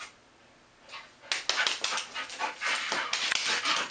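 A dog panting rapidly in quick, even breaths, starting about one and a half seconds in.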